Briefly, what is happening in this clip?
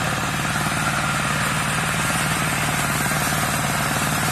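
Engine of a two-wheel walk-behind hand tractor rigged as a land-clearing mower, running steadily as it is driven through undergrowth.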